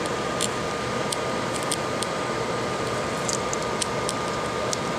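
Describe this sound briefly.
Steady fan hum with a thin high whine, and faint scattered ticks as metal tweezers work on the connector.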